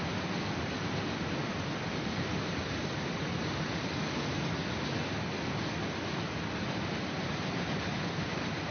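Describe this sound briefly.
Jute mill machinery running: a steady, even machine noise with no distinct strokes or rhythm.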